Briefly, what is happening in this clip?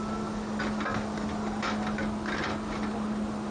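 Light metal clicks and clinks, about eight of them at irregular intervals, as a jar lifter and hot pint canning jars knock against the inside of an aluminum pressure canner while the jars are lifted out, over a steady low hum.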